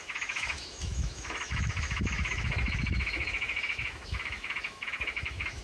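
A steady, fast trill that breaks off briefly a few times, with a few high bird chirps over it in the first half and low rumbling on the microphone.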